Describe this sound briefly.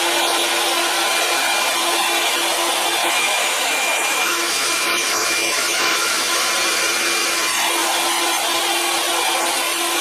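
BaByliss Big Hair rotating hot air brush running: a steady, faint airy hiss from its fan with a low hum beneath it.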